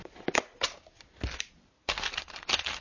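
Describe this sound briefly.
Handling noise from small objects being moved: a few sharp knocks and clicks.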